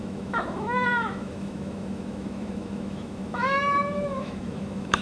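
A domestic cat meowing twice: a short call about a second in, then a longer one a few seconds later, each rising and then falling in pitch. A couple of sharp clicks just before the end.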